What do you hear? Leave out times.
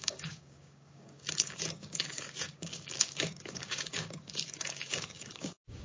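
Hands squeezing and kneading slime in a bowl, making crackling, crinkly squishes.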